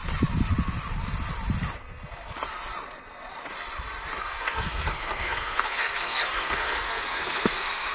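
JJRC Q65 RC Willys jeep driving over loose rocky dirt, its motor and tyres-on-gravel noise heard under wind rumbling on the microphone. The sound dips briefly about two seconds in.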